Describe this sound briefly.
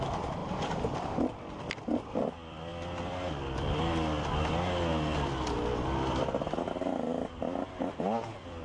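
KTM 150 XC two-stroke dirt bike engine revving up and down as it is ridden hard on a trail, its pitch rising and falling with the throttle.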